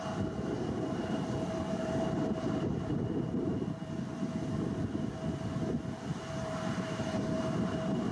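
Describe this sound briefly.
Boeing 787-8's Rolls-Royce Trent 1000 turbofans at takeoff thrust as the airliner climbs away: a steady jet roar with steady whining tones running through it.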